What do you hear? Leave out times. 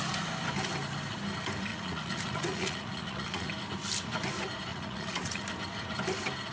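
Automatic liquid sachet packing machine running: a steady mechanical hum with short clicks at uneven intervals.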